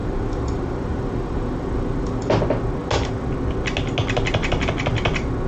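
Computer keyboard keys clicking: two sharp separate keystrokes about half a second apart, then a quick run of typing.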